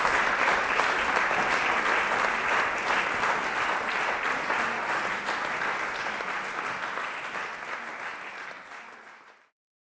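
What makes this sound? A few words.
applause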